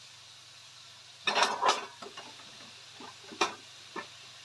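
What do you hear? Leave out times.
Wooden spatula scraping and stirring chopped onions in hot oil in a metal wok, over a steady sizzle.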